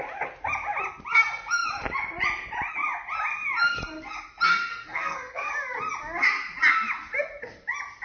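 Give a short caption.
Two twelve-day-old Aksaray Malaklı puppies whining and crying in quick short calls, one after another, with a few yelps.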